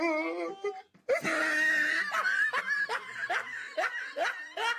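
High-pitched laughter. A wavering, drawn-out voiced sound in the first second, then after a short gap a loud breathy burst of laughing that breaks into a run of short "ha" pulses, about three a second.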